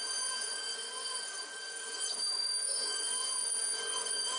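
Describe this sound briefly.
CNC router spindle whining steadily at a high pitch while its 6 mm end mill pockets Merbau hardwood. A softer tone rises and falls over and over as the machine moves along the curves.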